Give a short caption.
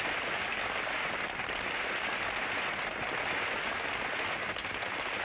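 Horses galloping with a runaway stagecoach.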